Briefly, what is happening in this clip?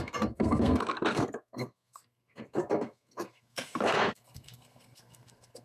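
Hand tools and metal parts of a cast-iron belt lacer knocking, clanking and scraping during disassembly on a wooden workbench: an irregular series of sharp knocks.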